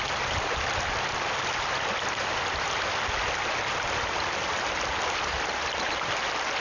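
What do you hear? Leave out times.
Shallow river running over a riffle: a steady, even rushing of water.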